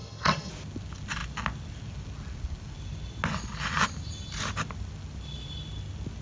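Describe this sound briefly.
Thick slate pencils being handled: scattered sharp clicks and clacks as the stone sticks knock against each other and the hard surface.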